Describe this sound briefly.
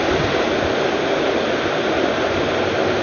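Steady rushing background noise, even in level throughout, with no distinct sounds standing out from it.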